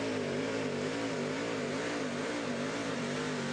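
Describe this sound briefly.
Square-body Chevy pickup's engine running at full throttle while pulling a weight sled on a dirt track.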